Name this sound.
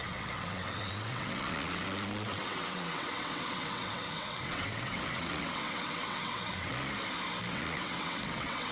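truck engine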